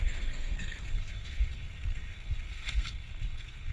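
Riding a bicycle: wind rumbling on the GoPro's microphone over tyre and drivetrain noise, with a faint click about three seconds in.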